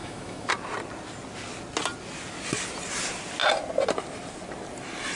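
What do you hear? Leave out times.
Scattered clinks and knocks of an aluminium mess tin and a folding metal pocket stove being handled and set down on a camp table, with a lid being fitted. The sharp metallic taps come irregularly over a low steady outdoor background.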